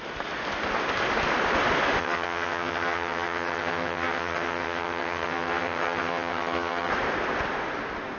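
Congregation applauding. The applause swells up over the first second, holds steady, and dies away over the last two seconds.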